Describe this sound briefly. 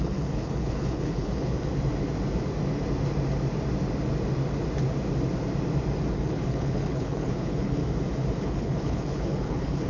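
Steady cabin noise of a Boeing jetliner in flight: the constant rush of jet engines and airflow heard from inside the cabin, heaviest in the low end with a steady hum beneath it.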